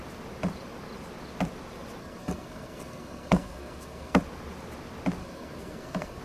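Slow footsteps on a hard floor, about one step a second, over a low steady room hum.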